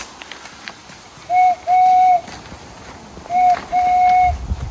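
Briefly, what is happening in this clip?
Someone whistling.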